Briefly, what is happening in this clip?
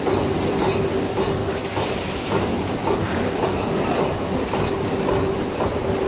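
HIGH SEA HSDP-400 bag-on-roll making machine running: a steady mechanical hum with a fast, regular clatter from its sealing, perforating and rewinding mechanisms.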